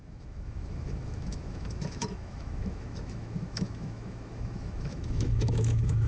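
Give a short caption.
Gloved hands handling wiring-harness connectors and loose wires at a truck's steering column: scattered plastic clicks and rustles.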